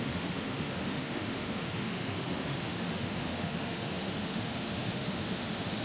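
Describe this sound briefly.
Water pouring over a low river weir.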